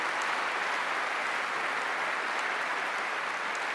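Large conference-hall audience applauding steadily, a dense, even clapping sound.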